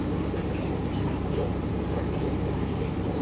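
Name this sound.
aquarium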